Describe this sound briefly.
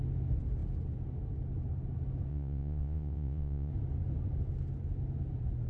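Steady road noise inside a moving car's cabin: a low engine and tyre drone at cruising speed.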